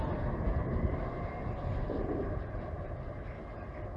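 SEPTA Market-Frankford Line train pulling away: a thin motor whine fades out in the first moment, leaving a low rumble of wheels on rail that slowly dies away as the train recedes.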